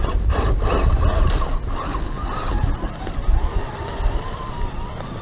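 Vanquish VS-410 Phoenix RC rock crawler working over rocks: its electric drive whines, with a wavering whine in the second half, and its tires and chassis knock and scrape on the rock. A low rumble sits under it.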